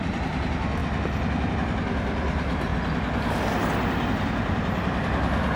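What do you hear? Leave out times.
Road traffic passing on a town street.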